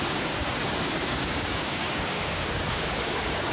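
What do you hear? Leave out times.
Small waterfall pouring over rocks: a steady, loud rushing of falling water, heard right at the cascade.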